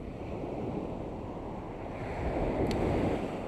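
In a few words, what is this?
ocean waves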